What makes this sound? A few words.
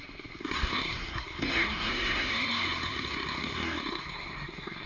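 dirt bike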